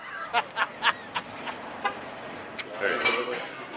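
Metal knife and fork clicking and clinking several times as they are handled at a table, over background voices, with a short spoken 'yeah' near the end.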